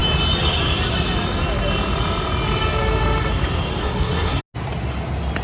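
Road traffic beside a busy street: a steady rumble of passing vehicles with indistinct voices in the background. The sound cuts out for a moment just under four and a half seconds in, then the traffic noise resumes.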